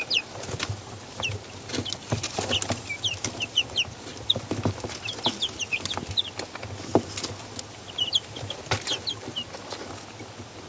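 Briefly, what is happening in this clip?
A flock of 20-day-old Leghorn Exchequer chicks peeping in many short high chirps while feeding, with frequent sharp taps and clicks of beaks pecking at the feed and litter.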